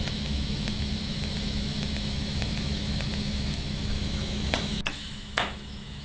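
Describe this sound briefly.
Electric welding arc burning steadily on a square steel tube corner joint: an even hiss over a constant hum.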